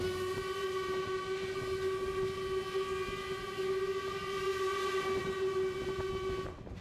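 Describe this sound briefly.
Steam locomotive B1A No. 251 running with a regular beat.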